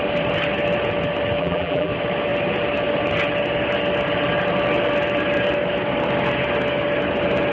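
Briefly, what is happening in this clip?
Vertical automatic glass sandblasting machine running: a loud, steady rushing hiss with a constant droning tone under it and scattered sharp ticks.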